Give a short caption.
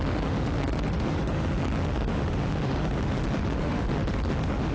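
Boeing 737-800 heard from inside the cabin on its takeoff roll and lift-off: a loud, steady run of the CFM56-7B turbofans at takeoff thrust.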